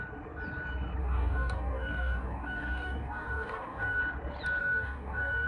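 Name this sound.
reversing alarm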